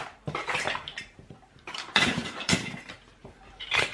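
Plastic toy building blocks clattering as they are handled and knocked together, in several bouts of clicks and knocks.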